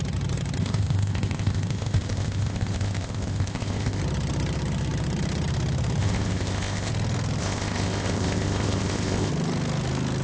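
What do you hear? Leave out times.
Yamaha Warrior XV1700's air-cooled V-twin started through a custom open-ended stainless two-into-two exhaust.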